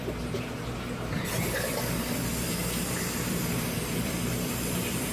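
A short knock at the very start, then a kitchen faucet running into the sink from about one and a half seconds in, filling a plastic measuring cup with water.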